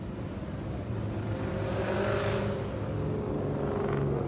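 Car engine and exhaust running, with one car driving past and its sound swelling to a peak about two and a half seconds in, then easing off.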